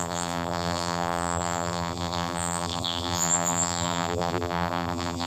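Outdoor ambience: a steady faint background hum of the village, with scattered faint bird chirps and calls.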